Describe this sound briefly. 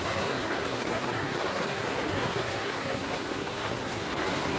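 Heavy rain pouring steadily onto shallow floodwater covering a road: a dense, even hiss of drops splashing on the water's surface.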